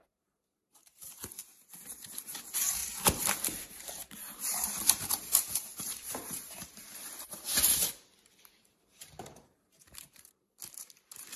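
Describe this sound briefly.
Packaging being handled during unpacking: cardboard box flaps, foam packing and a plastic bag rustling and crinkling.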